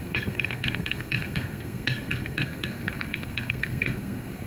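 A metal spoon beating thick strained yogurt in a glass bowl, its bowl clicking lightly and irregularly against the glass several times a second.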